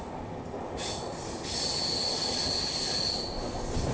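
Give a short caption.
Express train running through a curve: a steady rumble from the wheels on the rails, with high-pitched flange squeal from the wheels on the curve.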